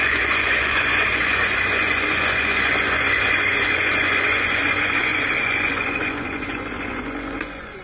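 Electric coffee burr grinder running steadily, grinding beans coarse for a Vietnam drip. After about six seconds it winds down and fades out, with a single click near the end.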